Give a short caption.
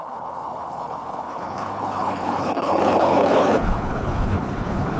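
Ford Ranger Raptor pickup driving on the road, its engine note rising in pitch and loudness as it accelerates.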